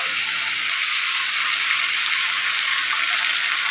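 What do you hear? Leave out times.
Onions, coriander and curry leaves sizzling steadily in hot oil in a clay cooking pot as they sauté.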